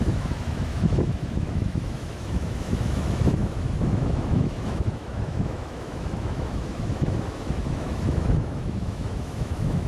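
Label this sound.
wind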